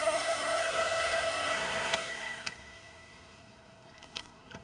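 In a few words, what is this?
log splitter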